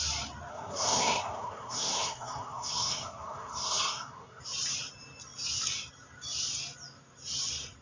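Cat hissing in short repeated bursts, about one a second, with a lower rasping sound among the first few hisses.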